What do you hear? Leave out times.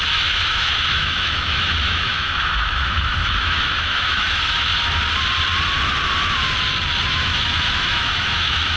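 Air rushing over an action camera's microphone during a parachute descent: steady wind noise with a low buffeting rumble.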